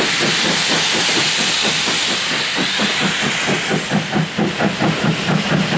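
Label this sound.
steam locomotive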